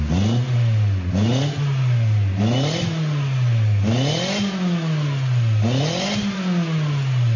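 Proton Inspira's four-cylinder petrol engine revved in about five blips, each climbing quickly and then dropping away slowly, heard through an aftermarket muffler held by hand on the tailpipe for a sound test.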